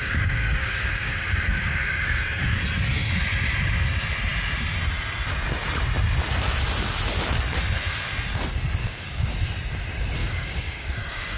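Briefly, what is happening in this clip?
Strong wind rumbling and buffeting on the microphone.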